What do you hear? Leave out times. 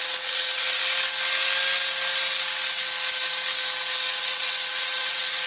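Electric angle grinder with a flap disc sanding down an old metal spanner to clean it up: the motor runs steadily with a whine over a rasping hiss, its pitch wavering slightly as the work is pressed against the disc.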